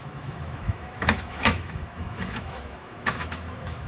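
Clicks and knocks of an LED TV main board and its wire connectors being handled and plugged in, three sharp clicks in all: two close together about a second in, one more near the middle, over a low steady hum.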